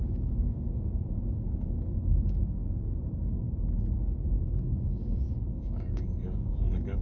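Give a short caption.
Steady low road rumble of a car driving at speed, heard from inside the cabin: tyre and road noise with no change in pace.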